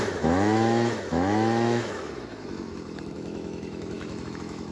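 Tanaka TRB24EAP leaf blower's 24cc two-stroke engine revved three times in quick succession, each rev climbing and then holding, then dropping back to a steady idle for the rest.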